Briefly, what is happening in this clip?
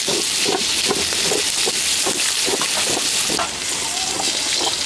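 Steaks of rohu fish frying in hot oil in a wok, a steady sizzle with a spatula now and then scraping and tapping as the pieces are turned.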